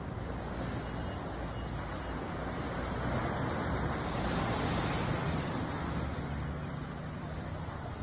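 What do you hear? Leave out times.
Vehicle engines labouring as cars and a small truck push through deep floodwater, their pitch rising and falling, over a steady rush of flowing, churning water.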